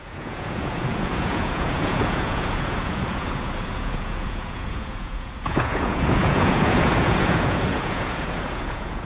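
Small sea waves breaking and washing up a sandy, pebbly beach, the surf coming in two slow swells, with a brief click about five seconds in.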